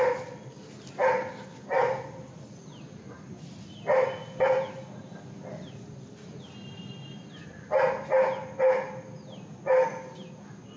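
A dog barking about ten times in uneven bursts of one to four barks.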